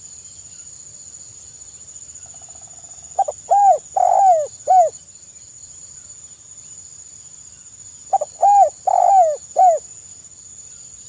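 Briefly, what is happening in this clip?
Spotted dove cooing softly.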